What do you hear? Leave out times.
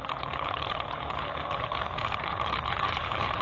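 Onboard sound of a dirt-track race car at speed: the engine running hard under a loud rush of road and wind noise, its note rising and falling through the lap.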